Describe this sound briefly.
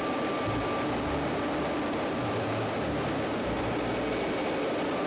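PZL Kania twin-turbine helicopter heard from its open door in flight: a loud, steady rush of rotor and engine noise with a faint high turbine whine, and uneven low rumbling of wind on the microphone.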